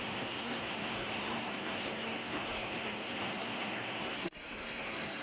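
Waterfall and rocky cascade rushing steadily. The water sound drops out for an instant about four seconds in, then goes on a little quieter.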